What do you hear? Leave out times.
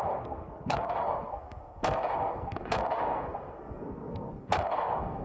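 Compact carry pistol fired in single aimed shots.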